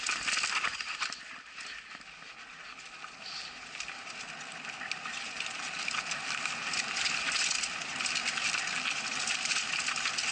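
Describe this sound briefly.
Mountain bike rattling and clattering at speed over a rough dirt trail: a dense, constant metallic chink and clatter of parts jolting over the bumps, with a rushing noise beneath.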